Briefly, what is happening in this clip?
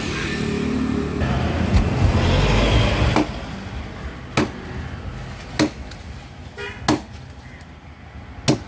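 Cleaver chopping cobia flesh and bone on a wooden chopping block.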